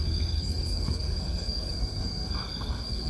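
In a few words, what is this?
insects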